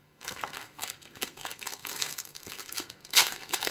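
Foil wrapper of a Panini trading-card sachet crinkling as it is handled and torn open, with a louder burst of crackle about three and a half seconds in.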